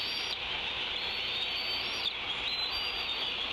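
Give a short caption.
Songbirds singing in woodland, several at once, with short repeated rising and falling phrases over a steady high hiss.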